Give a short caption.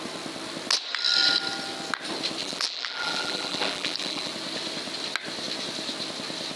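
Hatsan Blitz .22 PCP air rifle fired shot by shot at a weed.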